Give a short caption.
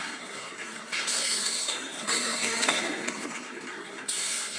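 Automatic waffle cone baking machine running.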